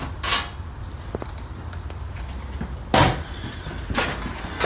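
A sheet-metal breaker-panel cover being lifted off. It is mostly quiet, with a sharp metallic clack about three seconds in and a couple of softer knocks near the end.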